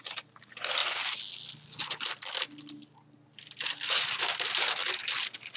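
Clear plastic cover film on a diamond painting canvas crinkling as it is peeled back off the poured glue and smoothed down again by hand, in two long stretches with a short pause between.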